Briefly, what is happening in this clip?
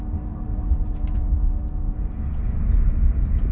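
SJ X2000 electric high-speed train: a steady low rumble with a steady hum.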